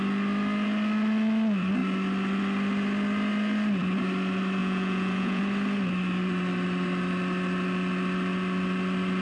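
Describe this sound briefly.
Sport motorcycle's engine idling.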